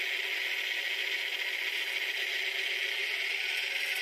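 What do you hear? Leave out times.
Caterpillar 966 wheel loader's diesel engine running with a steady mechanical rattle while it works its bucket to backfill a trench.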